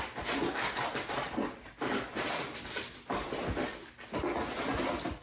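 Hands rummaging through a container of small parts: irregular rustling and shuffling, with a few light knocks as items are moved.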